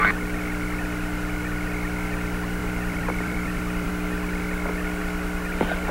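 Open air-to-ground radio channel with no one talking: a steady hum and hiss from the communications link.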